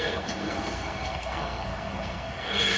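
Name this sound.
breathing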